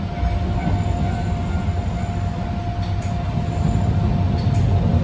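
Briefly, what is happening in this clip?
Cabin noise of a Sangi Railway Hokusei Line narrow-gauge electric railcar (Mo 275) running on the line: a steady low rumble of wheels on rail with a thin steady whine and scattered clicks.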